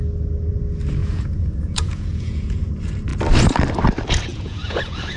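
Handling noise on the camera: a low, steady rumble, a single sharp click about one and a half seconds in, then a loud burst of rubbing and thumps near four seconds as the angler's sleeve and arm brush right against the camera.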